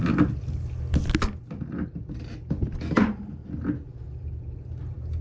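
Short clicks, knocks and rustles of hands handling a PVC drain pipe fitting, most of them in the first half, over a steady low hum.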